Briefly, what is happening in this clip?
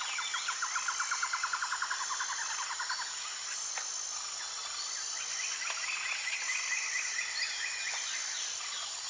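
Outdoor chorus of many birds chirping and calling over a steady, pulsing high insect drone, with rapid rattling trills a few times.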